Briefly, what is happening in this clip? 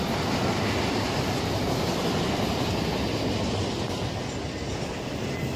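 CSX freight train of enclosed autorack cars rolling past: steady noise of steel wheels running on the rails as car after car goes by.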